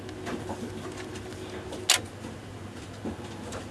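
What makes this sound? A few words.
camera shutter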